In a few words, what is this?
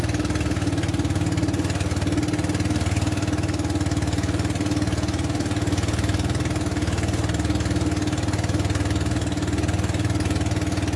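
boat engine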